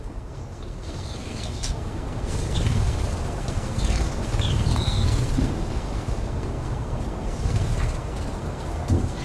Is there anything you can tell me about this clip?
Slightly abstract ambience of birds flying, wings flapping.